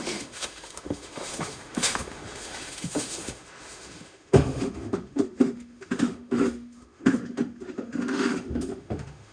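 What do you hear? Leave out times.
Footsteps and rustling on a debris-strewn floor, with scattered clicks.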